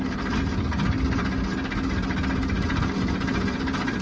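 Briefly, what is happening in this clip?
Tractor engine running steadily with a low hum as it pulls a disc harrow through wet soil.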